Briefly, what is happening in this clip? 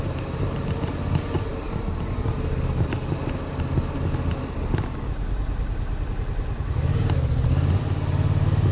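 Yamaha MT-07's 689 cc parallel-twin engine running under way at low road speed, its revs rising and falling several times as the throttle is opened and closed.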